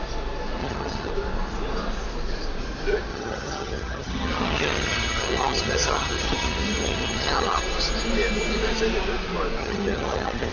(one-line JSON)
{"title": "cologne, kalk, new construction store - cologne, kalk, new construction store, advertisments", "date": "2010-06-18 19:41:00", "description": "on screen advertisments inside a big store for construction material\nsoundmap nrw - social ambiences and topographic field recordings", "latitude": "50.94", "longitude": "7.00", "altitude": "43", "timezone": "Europe/Berlin"}